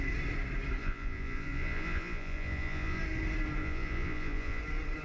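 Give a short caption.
Rotax hire kart engine heard from the driver's seat at racing speed, revving up and dropping back over and over as the kart goes through corners and straights.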